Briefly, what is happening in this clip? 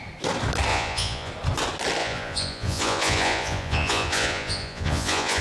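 Squash rally.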